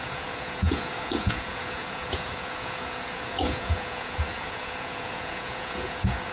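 Computer mouse clicking now and then over near silence, about eight short, irregularly spaced clicks.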